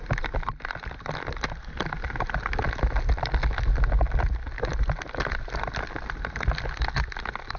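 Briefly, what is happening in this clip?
Heavy tropical downpour: a dense crackle of rain spattering close to the microphone, mixed with splashes and knocks from a mountain bike riding fast over a wet, muddy trail.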